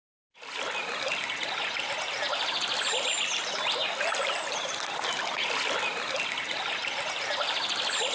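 Water trickling steadily, starting about half a second in, with a couple of sharp ticks midway and faint high chirps twice.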